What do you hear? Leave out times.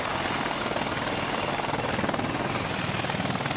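Boeing AH-64 Apache attack helicopter running steadily in a low hover: the chop and rush of its four-blade main rotor over the even noise of its twin turboshaft engines, with a faint high turbine whine on top.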